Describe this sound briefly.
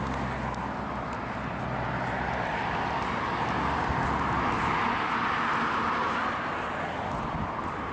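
Road traffic.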